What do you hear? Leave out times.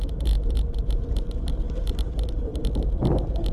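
Riding noise from an action camera mounted on a road bicycle: a heavy rumble of wind on the microphone under a dense, irregular rattle and clicking from the bike and mount over the asphalt.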